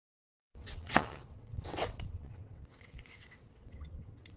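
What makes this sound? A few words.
food preparation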